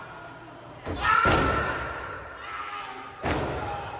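Two loud impact thuds from the wrestling ring, about two seconds apart, the first the louder, each echoing in the hall. Voices follow the first impact.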